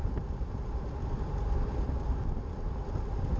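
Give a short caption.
A car driving at steady highway speed: a constant low rumble of tyres on pavement and engine, with a faint steady hum over it.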